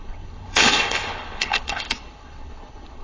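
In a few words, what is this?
air rifle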